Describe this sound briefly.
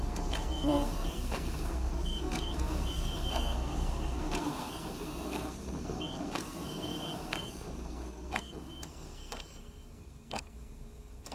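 Wall clock ticking steadily over a low, steady drone.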